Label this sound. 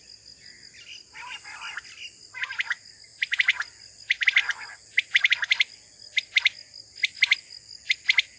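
quail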